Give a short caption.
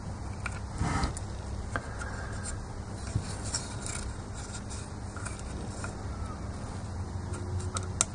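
Parts of a horn loudspeaker's compression driver being handled and fitted back together.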